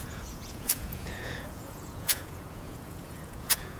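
Three short, sharp clicks about a second and a half apart over faint outdoor hiss: a 54-degree wedge clipping the wet turf on practice swings.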